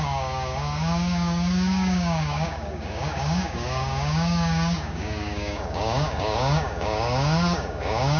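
Stihl MS 462 two-stroke chainsaw running loud, its engine speed rising and falling again and again. In the last few seconds it gives several quick revs before dropping back.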